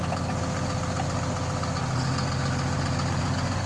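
Log skidder's diesel engine idling steadily, with a faint steady whine over it. The crew take the noise for a failing wheel bearing at the end of the front axle.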